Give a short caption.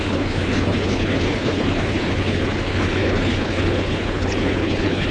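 Container ship under way in a canal: a steady low engine hum beneath an even rushing noise.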